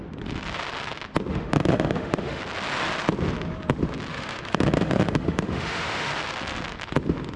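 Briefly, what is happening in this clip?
Professional fireworks display: aerial shells launching and bursting in quick succession, a dense, unbroken run of bangs that swells and eases in waves.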